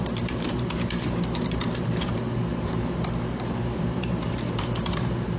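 Computer keyboard typing: faint, irregular keystrokes as text is entered, over a low steady hum.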